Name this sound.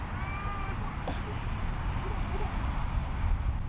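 child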